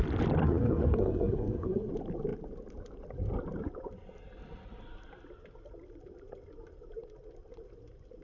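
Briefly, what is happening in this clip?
A scuba diver splashes into the sea from the side of a boat.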